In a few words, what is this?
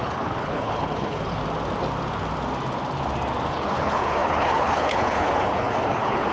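wind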